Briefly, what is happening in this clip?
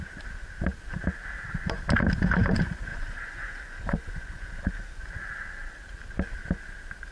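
Mountain bike rolling fast down a dirt forest trail: frequent knocks and rattles as it bounces over roots and bumps.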